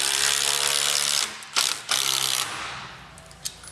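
A power driver runs a 3/8 by 1.5 inch lag bolt into wood. It goes in a long burst of about a second and a half, then a shorter burst after a brief pause with a click, then trails off.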